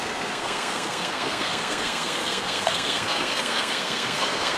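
Steady rushing of a fast-flowing river current.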